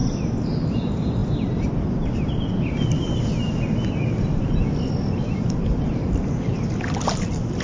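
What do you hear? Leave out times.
Kayak paddling on calm river water: the paddle blades dip and pull, with light splashes and drips running off the paddle, and a few sharp clicks.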